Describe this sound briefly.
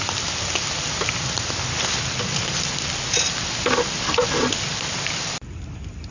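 Catfish kebabs on skewers sizzling over hot charcoal, with scattered small crackles and pops.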